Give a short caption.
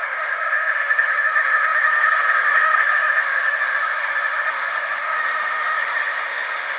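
Model diesel locomotive running with a Tsunami sound decoder playing GE Evolution-series (Gevo) engine sound through its small speaker, heard together with the rattle and clatter of the train's wheels on the track.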